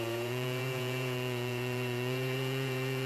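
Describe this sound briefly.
Stock Husqvarna 3120XP big two-stroke chainsaw.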